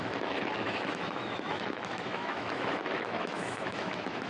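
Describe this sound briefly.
Fireworks going off in a dense, continuous run of crackles, pops and bangs, with no pause.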